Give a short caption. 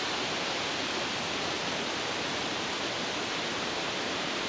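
Waterfall pouring: a loud, steady rush of falling water.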